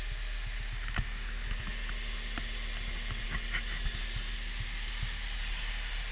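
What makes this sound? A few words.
diesel engine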